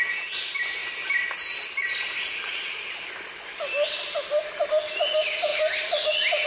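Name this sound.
bird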